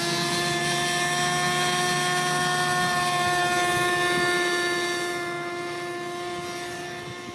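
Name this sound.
model helicopter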